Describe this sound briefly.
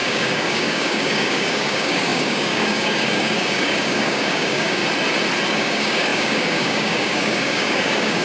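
Steady, loud din of poultry-processing-line machinery, an even rushing noise with no clear tone or beat.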